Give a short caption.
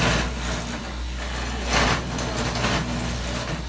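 An 80-year-old copying machine hollowing the inside of a wooden clog from fresh poplar: a steady motor hum with the cutter clattering rapidly through the wood.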